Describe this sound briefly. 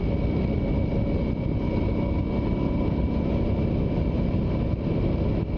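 Cruiser motorcycle at steady highway speed: engine running under a heavy, even rush of wind noise on the microphone, with a thin steady whine over it.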